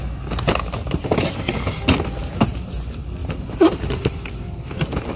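Boxed action figures being handled on metal peg hooks: a few sharp clicks and knocks with light plastic rustling, over a steady low hum.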